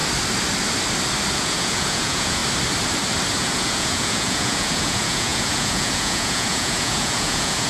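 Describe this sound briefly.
Creek waterfall pouring down rock ledges in two cascades: a steady rush of falling water.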